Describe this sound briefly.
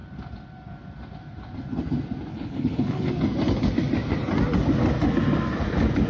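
Meitetsu electric commuter train passing close by, its wheels clattering over the rail joints.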